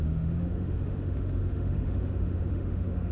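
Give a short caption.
Vehicle engine and road rumble heard from inside the cab while driving on a dirt trail. The engine note steps up and down a few times as speed changes, with a few faint ticks from gravel or rattles.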